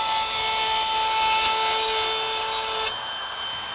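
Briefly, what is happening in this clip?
Handheld trim router running, routing a groove in wood for a drawer's bottom panel.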